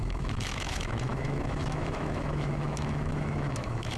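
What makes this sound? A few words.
vehicle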